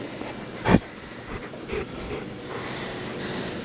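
A hand rubbing and patting a dog's back fur: a steady rustling, scratching noise, with one sharp thump about a second in.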